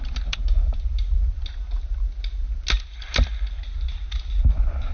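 Paintball markers firing: two loud sharp shots about half a second apart near the middle, among lighter clicks and knocks, with a duller thump about a second later. Under it runs a low rumble from the moving body-worn camera.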